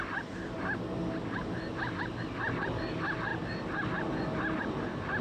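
Plains zebras barking: short, high, honking yelps repeated a few times half a second in runs, over a faint steady hum.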